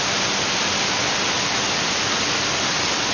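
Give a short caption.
Wind rushing over a handlebar-mounted phone's microphone on a moving dirt bike, a steady loud hiss, with the bike's engine note faint beneath it.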